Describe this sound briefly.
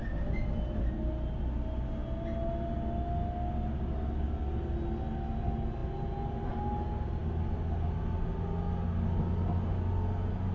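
Running sound of a JNR 475-series express-type EMU, heard from the vestibule of the motor car: MT54 DC traction motors and 19:80 gears whine over the rumble of wheels on rail.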